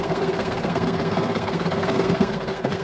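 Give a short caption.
CNY E900 computerized embroidery machine stitching a design: the needle runs fast and steady over the machine's motor hum.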